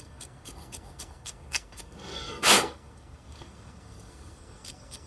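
Small wire brush scrubbing a small carburetor part by hand, making sharp, irregular scratching clicks. About two and a half seconds in there is one short, loud rush of breath.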